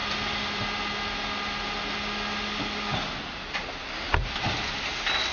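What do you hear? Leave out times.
MAN TGS 26.320 garbage truck with a Faun Variopress rear-loader body running as its lifter tips and lowers a plastic wheelie bin.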